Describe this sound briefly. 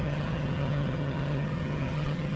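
Motor vehicle engine running steadily at an even pitch while driving.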